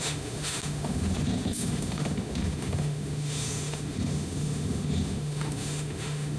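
English bulldog making low, rumbling grunts and noisy breaths while being massaged, with a few sharp clicks, the loudest about one and a half seconds in.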